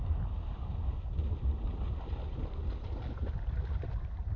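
Wind buffeting the microphone in a steady low rumble, with irregular water splashing as a dog in a life jacket bounds and wades through shallow water.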